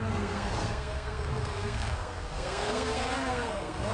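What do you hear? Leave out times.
DJI quadcopter drone's propellers whining as it descends and hovers low close to the microphone, the pitch wavering up and down as the motors hold position.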